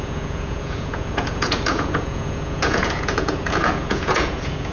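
A quick run of light plastic and glass clicks and knocks, as a water dispenser's push-button tap and a glass jug under its spout are handled. The clicks start a little over a second in, and the loudest come about four seconds in.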